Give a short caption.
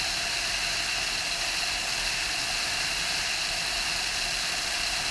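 Sportbike at steady highway cruising speed: a constant engine drone under heavy wind rush on the microphone, with no change in throttle.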